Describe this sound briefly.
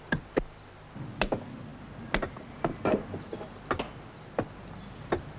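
Hammer strikes on iron wedges set in a row of wedge holes in a sandstone block, driving them in to split the block from the rock bank.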